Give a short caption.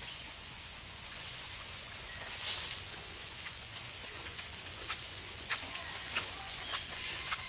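Steady high-pitched insect chorus, like crickets trilling without a break.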